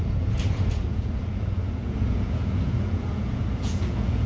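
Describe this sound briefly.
Inside a moving city bus: steady engine and road drone with small rattles and clicks.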